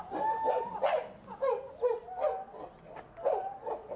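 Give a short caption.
Chimpanzees giving a rapid series of short, pitched calls at feeding time, each one rising and falling, with knocks and clicks between them.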